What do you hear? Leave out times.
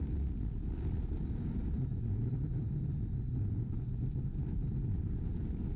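Wind buffeting a GoPro HERO5 Black's microphone while skiing downhill at speed: a loud, steady rumble, over a fainter hiss of skis sliding on snow.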